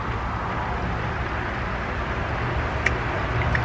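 Steady low outdoor background rumble, with two faint short clicks about three seconds in.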